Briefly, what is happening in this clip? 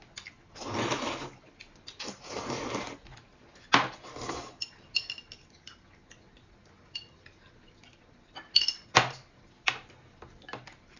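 Eating utensils clinking and scraping against bowls and dishes in scattered bursts.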